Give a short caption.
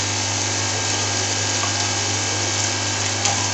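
Steady low electrical hum with a faint even hiss.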